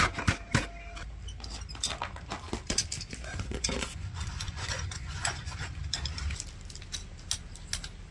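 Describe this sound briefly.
Irregular clicks and clinks of small hard objects being handled.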